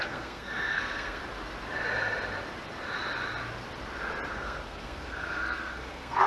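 A man's forceful, rhythmic breathing, about one breath a second, as he strains to bend a thick cold-rolled steel bar by hand, with a sharper, louder breath near the end.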